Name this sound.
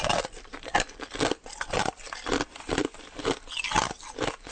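ice chewing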